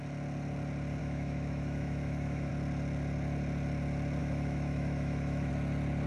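A small engine running steadily at one constant speed, an even low hum that never changes pitch. It cuts in suddenly a moment in.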